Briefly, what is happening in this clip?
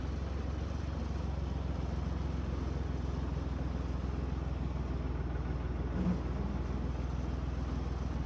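Farm tractor's diesel engine running steadily under load while mowing through tall grass.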